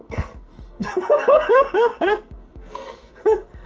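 A person laughing in disbelief: a quick run of short 'ha' bursts from about one to two and a half seconds in, with a few more breathy laughs before and after.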